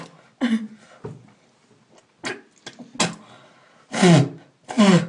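A person reacting to a mouthful of salt: several short, sharp breathy noises, then two loud groans near the end.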